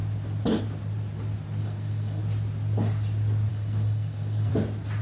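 Pencil scratching on paper in short hatching strokes, with a sharper tick under a second in, over a steady low hum.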